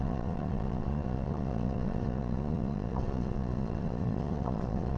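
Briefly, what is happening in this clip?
Train approaching slowly: a steady low rumble with a few faint clicks.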